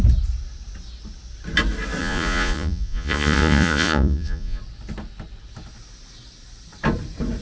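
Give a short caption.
A ladder rack's metal sliding mount being slid along its rail, past a fastener head ground down for clearance.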